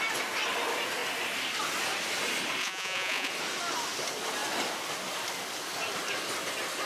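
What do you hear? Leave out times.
Simulated earthquake effects in a studio-tour attraction: a steady, loud rushing and hissing noise that runs on without a break, with a few sharp knocks scattered through it.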